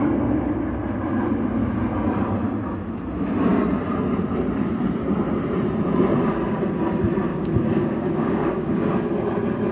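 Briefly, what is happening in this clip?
Twin-engine jet airliner flying overhead, its engines a steady low rumble.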